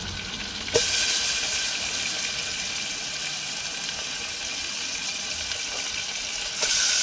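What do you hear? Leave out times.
Meat sizzling and frying in a hot pan, a steady hiss that gets louder in steps, with a few sharp clicks of a utensil against the pan.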